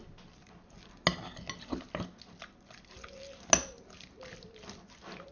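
A metal spoon stirring diced chicken in a sticky flour-and-oil marinade inside a glass bowl, scraping and squishing through the pieces. The spoon clinks sharply against the glass twice, the second clink about three and a half seconds in being the loudest, and the stirring then settles into short soft strokes about two a second.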